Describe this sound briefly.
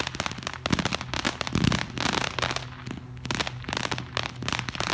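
Ironman Tropical Adventure 100-shot repeater cake firing: shot after shot in quick, irregular succession, with dense crackling from crackle-effect pearls and mines.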